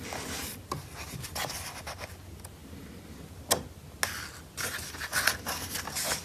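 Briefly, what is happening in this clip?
Paper pages of a thick hardbound photo diary being turned and smoothed flat by hand: soft rustles and brushes of paper, with a few sharper page flicks.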